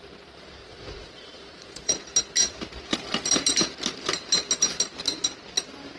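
Bangles on the wrists clinking against each other as the hands move over the fabric: a quick, irregular run of bright little clinks that starts about one and a half seconds in and stops about five and a half seconds in.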